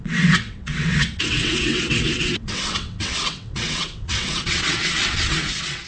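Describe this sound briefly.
Sandpaper rubbed by hand over body filler on a steering wheel rim.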